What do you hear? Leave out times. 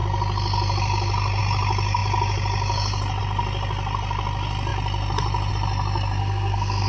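JCB backhoe loader's diesel engine running steadily as the machine works its front loader bucket through soil.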